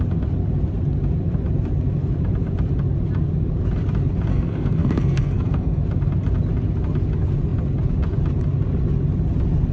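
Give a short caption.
Steady low rumble of an Airbus A330 heard from inside the passenger cabin: jet engine and airframe noise.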